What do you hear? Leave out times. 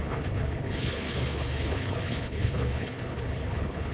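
Steady low hum throughout, like a kitchen fan or burner.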